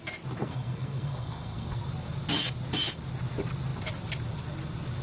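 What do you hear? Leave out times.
Makita cordless drill-driver running in short bursts, driving screws, with clicks and knocks between runs.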